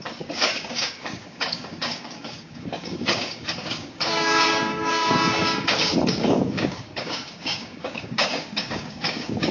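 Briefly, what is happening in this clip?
Freight train of oil tank cars rolling past, its steel wheels clattering and knocking over the rail joints in an uneven clickety-clack with a steady rumble.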